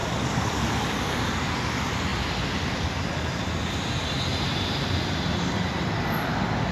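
An airplane flying by, a steady rushing engine noise, over city street traffic.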